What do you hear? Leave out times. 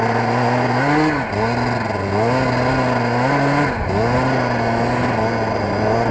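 Go-kart engine heard onboard, revving up and dropping off again and again through corners.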